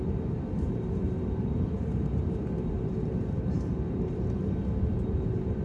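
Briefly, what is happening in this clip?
Cabin noise of an Airbus A320neo taxiing: a steady low rumble from the engines at idle and the rolling of the airliner, with an even, pulsing hum running through it.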